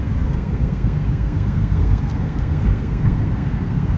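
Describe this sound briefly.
Road and engine rumble heard inside a moving car's cabin.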